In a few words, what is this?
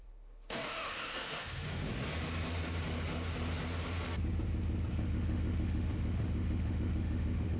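car engine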